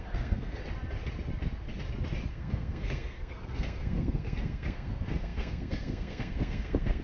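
Indian Railways passenger coaches rolling past, their wheels clacking irregularly over rail joints above a steady low rumble.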